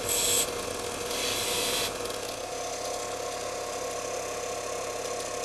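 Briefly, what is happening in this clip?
Bench grinder motor coming up to speed and running with a steady hum.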